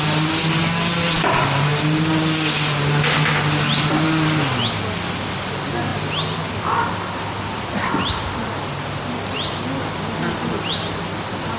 Sasino, summerhouse at Malinowa Road, backyard - breakfast
breakfast time. typical soundscape for this area during the day. the lawnmowers roar from seven in the morning until sunset, electric and manual saws cut various objects continuously, the ground trembles due to hammer hits and drill howl. upgrading and finishing works never seem to be completed around here. we think it's a holiday resort for obsessive handyman who never take a break.
Poland